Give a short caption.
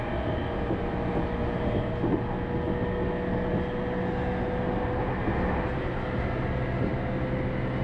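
Running noise of a commuter electric train heard from inside the passenger car: a steady rumble with a hum that slowly rises in pitch, and a few faint clicks.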